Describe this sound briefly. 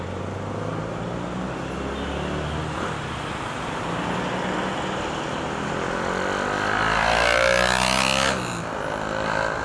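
City traffic heard from a moving electric scooter: steady road and wind noise, with car and motorcycle engines running alongside.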